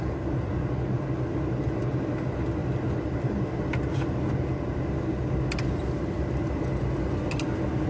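Heavy truck's diesel engine running steadily at low speed while the truck is manoeuvred, with a few short clicks about halfway through and near the end.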